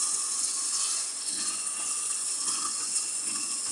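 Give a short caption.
Minced beef and onions sizzling steadily as they fry in a pan, stirred with a wooden spoon.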